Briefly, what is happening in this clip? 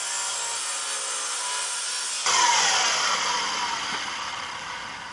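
Sliding compound miter saw cutting through an intake manifold part with a steady grinding rasp.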